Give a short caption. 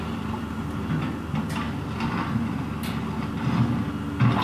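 Volvo wheeled excavator's diesel engine running steadily as it works, with occasional sharp clanks.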